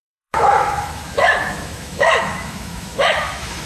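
A puppy barking: four short, high barks a little under a second apart, over a steady low background rumble.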